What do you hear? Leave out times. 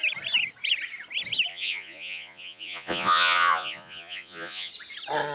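Domestic geese honking, a few loud drawn-out calls with gaps between them, while goslings peep faintly in the pauses.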